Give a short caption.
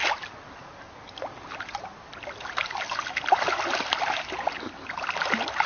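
Carp splashing and slurping at the water's surface as a shoal feeds on freshly thrown bait.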